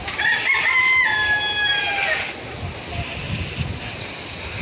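A rooster crows once, a single drawn-out call of about two seconds, over the faint steady hiss of a hose spray nozzle sprinkling water onto soil.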